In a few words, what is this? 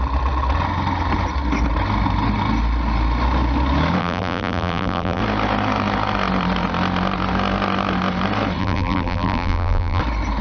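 ATV engine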